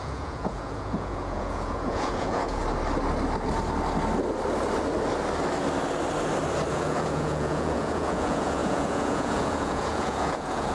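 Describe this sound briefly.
Irish Rail 29000 class diesel multiple units running slowly through the station throat, with the steady drone of their diesel engines and the rumble of wheels on the rails. The engine note steps up and down several times.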